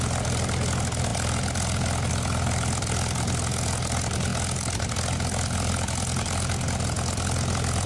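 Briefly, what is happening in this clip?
P-51 Mustang's Merlin V-12 engine idling steadily on the ground, a deep, even drone with the propeller turning.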